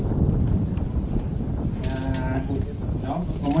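A single held call, steady in pitch and about half a second long, two seconds in, over a low steady rumble.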